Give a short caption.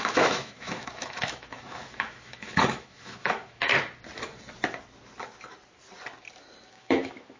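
Plastic-and-card packaging of a diecast toy car being torn and pried open by hand: irregular crackles, crinkles and tearing rustles.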